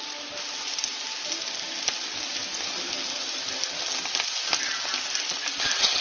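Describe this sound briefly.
Flour-dredged pond smelt (malorotka) frying in hot oil in a ceramic-coated pan.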